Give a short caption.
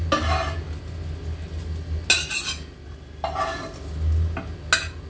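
Metal spatula scraping and tapping against a ceramic plate as pieces of omelet sandwich are pushed into place, in about seven short separate strokes, over a low steady hum.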